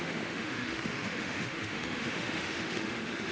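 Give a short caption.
Model SBB Be 6/8 Krokodil locomotive pulling a long train of open freight wagons along model railway track: its motor and the wagon wheels on the rails make a steady running noise.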